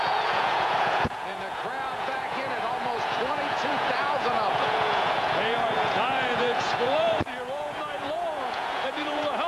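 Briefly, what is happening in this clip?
Arena crowd noise of many voices during live basketball play, with a ball being dribbled on the hardwood court. The sound drops suddenly in level a few times.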